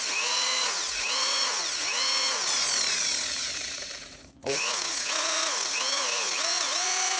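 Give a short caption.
Hand-held electric drill running in short pulses, its motor pitch rising and falling over and over, as its 9/64-inch bit cuts a groove into a PVC end cap.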